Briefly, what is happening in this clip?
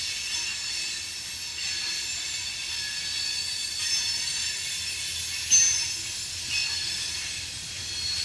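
Loaded rock hopper cars of a freight train rolling through a curve, their wheel flanges squealing against the rail in several steady high tones over a low rumble.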